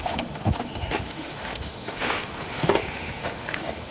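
Scattered light knocks and clicks from a pull-out camp kitchen drawer being handled as its hinged wooden lid is lifted open.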